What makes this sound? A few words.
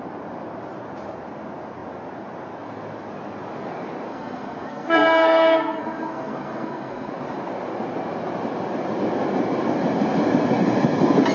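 train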